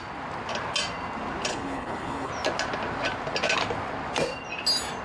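Irregular sharp metal clicks and clinks as a pry bar works inside a motorcycle front wheel hub, pushing the loose steel bearing spacer across to the other side ready to drive out a wheel bearing. One louder knock comes about four and a half seconds in.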